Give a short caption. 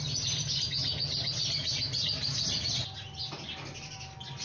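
Small birds chirping and calling, with scattered clicks and handling noise.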